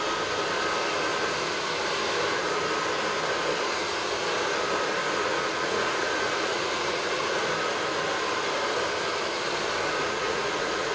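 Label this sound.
hair dryer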